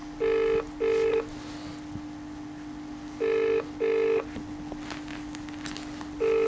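British-style telephone ringback tone heard down the phone line: a double ring ('brr-brr') sounding three times, about three seconds apart, which means the dialled number is ringing.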